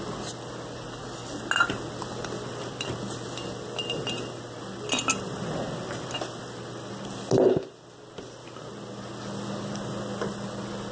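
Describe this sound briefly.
Light clicks and clinks of a carved wooden model hull and a wooden tool against a glass bottle as the hull is worked in through the neck.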